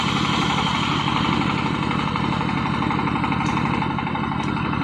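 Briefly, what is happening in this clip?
Silage round baler and wrapper machine running steadily, a loud continuous mechanical drone.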